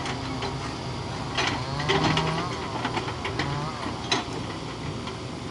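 Kobelco hydraulic excavator's diesel engine running under load, with a whine that rises and falls in pitch three times as the grapple arm works, and a few sharp knocks from the logs being handled.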